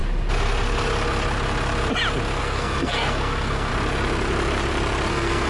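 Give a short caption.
Heavy truck's diesel engine idling with a steady hum.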